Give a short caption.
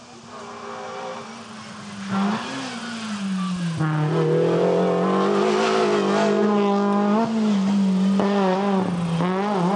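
Kia Picanto rally car driven flat out on a tarmac stage, its engine revving up through the gears and dropping on each shift and on braking, heard over several passes.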